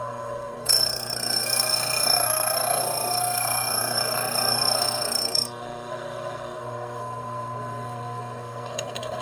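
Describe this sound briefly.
Electric motor of a home-built drill bit sharpener switched on, running its grinding wheel with a steady hum.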